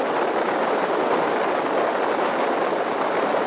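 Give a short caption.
Speedboat running at speed: a loud, steady rush of wind buffeting the microphone and water over the hull, with the boat's engine running underneath.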